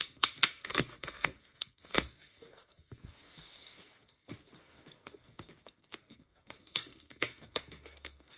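Corrugated cardboard shipping box being cut open with a small knife along its open-here line: a run of sharp clicks and scrapes, with a longer tearing, slicing hiss about two and a half seconds in.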